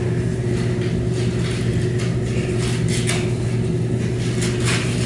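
Steady low hum of room tone, with a few faint, brief rustles of a paper chain's links being pulled apart by hand.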